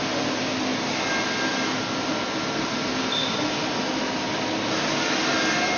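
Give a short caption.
Steady hum of running machine-shop machinery: several steady tones over a noisy drone.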